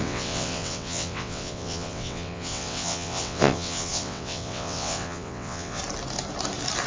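Paper headrest cover on a chiropractic table crinkling and rustling under the patient's head as it is turned from side to side by hand, with one sharp pop about three and a half seconds in.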